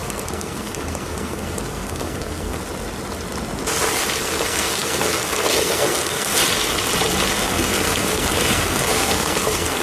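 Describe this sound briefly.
Chicken breast strips sizzling in sesame oil in a nonstick frying pan.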